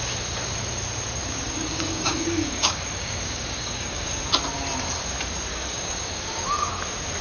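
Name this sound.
bird call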